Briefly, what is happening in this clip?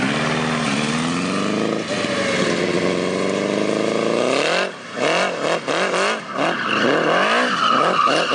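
Go-kart with a motorcycle engine revving hard again and again.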